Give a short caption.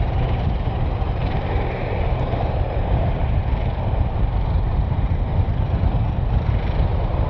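Aircraft engines running steadily: a loud, even rumble with a hiss above it.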